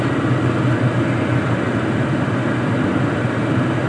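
Steady low hum with an even hiss inside a parked car's cabin, from the running vehicle and its ventilation.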